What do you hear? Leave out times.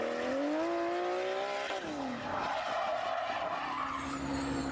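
BMW E30 drift car's engine revving hard, the revs climbing and dropping several times, with tyres squealing as the car slides sideways.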